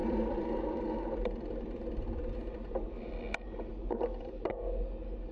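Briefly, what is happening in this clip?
Bicycle rolling on asphalt: a steady hum with irregular sharp clicks and rattles, some in quick clusters.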